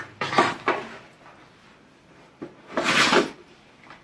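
Cardboard model-kit boxes being handled on a wooden table and in a shipping carton: a few short scuffs and taps in the first second, then a longer, louder cardboard scrape about three seconds in as the next box is drawn out.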